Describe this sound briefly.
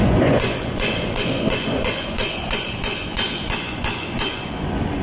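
A steady run of about seventeen sharp metal-on-metal hammer taps on the air brake air dryer housing of a Fuso Fighter truck, held in a bench vise. Each strike rings briefly.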